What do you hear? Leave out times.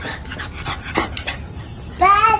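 A small puppy whining mixed with a toddler's high-pitched wordless voice.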